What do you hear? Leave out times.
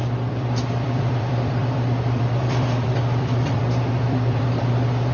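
A steady low mechanical hum fills the shop.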